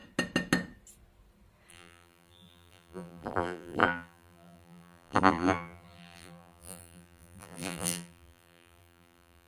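White porcelain palette dishes clinking and knocking on a wooden table as they are picked up and set down, in four short spells of clicks a couple of seconds apart.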